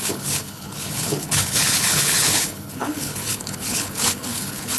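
Kitchen knife cutting through fresh cucumber held in the hand: several short cutting strokes, a few seconds apart at first and then closer together.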